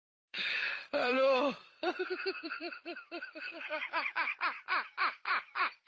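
A person laughing: a short cry, then a long run of quick 'ha-ha' bursts at about four a second, ending on a held note.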